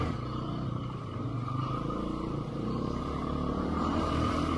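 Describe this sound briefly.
Off-road motorcycle engine heard from on board as it is ridden over a rough track, its pitch rising and falling with the throttle, with intermittent clatter.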